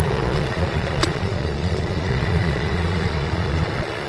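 Steady low rumble of a car running and rolling slowly, heard from inside the cabin, with a single faint click about a second in.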